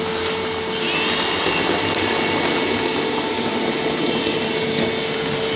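Powered-up Lesu CAT 374FL RC hydraulic excavator running in place: its hydraulic pump and ESC cooling fan give a steady hum with a faint high whine.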